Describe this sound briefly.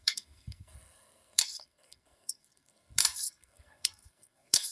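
A metal serving spoon scraping and clinking against a steel wok and stainless-steel bowls and plates as food is dished out.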